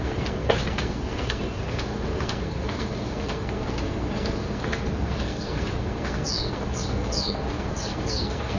Footsteps, Outside the temple, Birds singing
Zoom H2n MS +XY
31 October, ~12:00